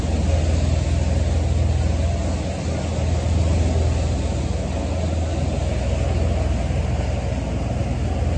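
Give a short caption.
A ferry's engines running steadily with a deep drone, over the rushing noise of the churning wake behind the boat.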